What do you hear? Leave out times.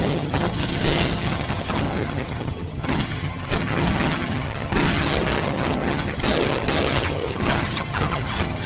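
Battle gunfire, many rifles and automatic weapons firing rapidly and overlapping.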